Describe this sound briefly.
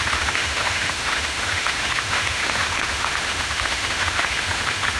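Light rain pattering on leafy bushes, heard as a faint, dense crackle of small drops.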